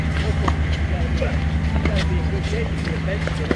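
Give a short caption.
Tennis balls struck by rackets and bouncing on a hard court during a doubles rally.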